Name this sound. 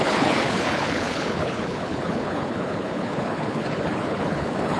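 ocean waves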